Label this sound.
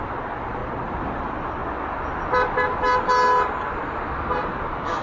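car horn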